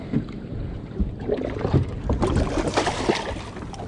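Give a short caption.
Wind buffeting the microphone over water lapping and splashing against the side of a small boat.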